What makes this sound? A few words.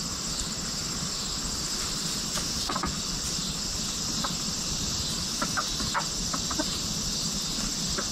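chicken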